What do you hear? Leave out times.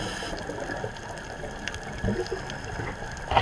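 Underwater sound of a scuba diver breathing on a regulator.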